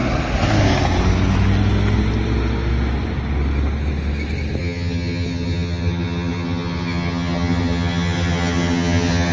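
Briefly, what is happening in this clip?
Car engine running steadily.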